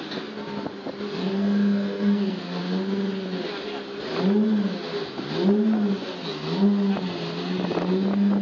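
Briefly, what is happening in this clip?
Porsche Carrera GT's 5.7-litre naturally aspirated V10 running loudly.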